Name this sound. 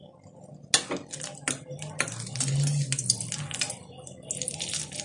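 frying oil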